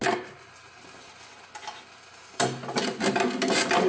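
Metal engine parts being handled on a workbench: a single knock, a quiet pause with one small click, then a run of clattering and scraping in the last second and a half.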